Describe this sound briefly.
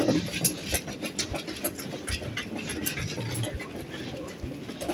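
Shop ambience with irregular footsteps and rustling handling noise from a phone being carried while walking.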